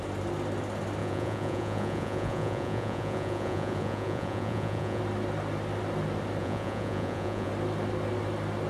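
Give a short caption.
Berns Air King 20-inch reversible box fan running: a steady motor hum under the rush of air from the spinning blades. The motor runs smoothly with no added oil.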